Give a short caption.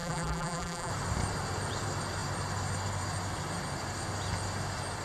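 Outdoor ambience.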